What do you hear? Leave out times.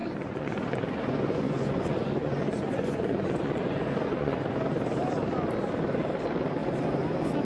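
Helicopter flying overhead.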